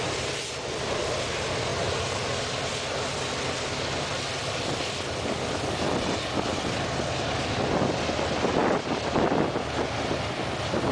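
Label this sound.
freight train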